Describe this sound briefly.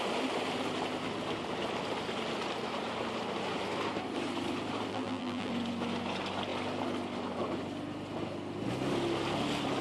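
Toyota Land Cruiser 4.5 VX engine pulling the truck along an off-road trail, its note rising and falling several times, over a constant rush of tyres through mud and water and wind on an outside-mounted microphone.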